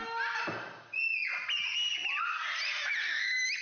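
A small child squealing: long, high-pitched cries that rise and fall, starting about a second in and going on to the end.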